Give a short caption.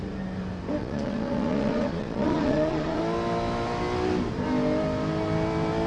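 Porsche 911 rally car's flat-six engine heard from inside the cabin, driven hard.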